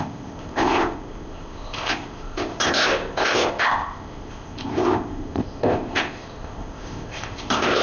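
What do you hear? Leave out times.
Steel trowel scraping tile adhesive from a bucket and spreading it on the back of a ceramic tile: a run of short, irregular scrapes with brief pauses between them.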